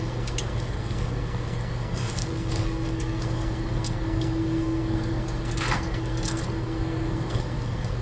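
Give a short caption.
Light clicks and rustles of paint brushes and a plastic-wrapped paint palette being handled.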